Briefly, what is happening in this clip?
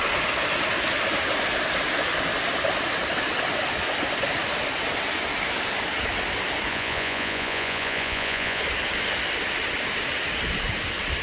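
A small mountain stream cascading over rock ledges: a steady rush of running water.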